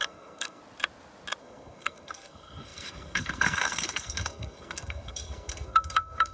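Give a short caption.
Metal cooking utensils tapping and clinking at irregular intervals, several strikes leaving a brief ringing tone.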